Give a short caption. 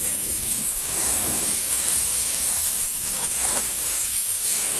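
High-pressure washer jet spraying a truck's wheel, fender and mudflap: a steady, loud hiss, strongest in the high end.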